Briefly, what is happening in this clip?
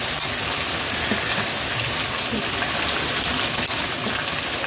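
Hot oil sizzling steadily in a cooking pot where garlic has been fried as the tempering for a fish curry, with the fish pieces just added.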